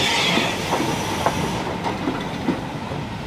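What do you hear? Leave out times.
A steam locomotive and its train approach and pass close by, growing louder.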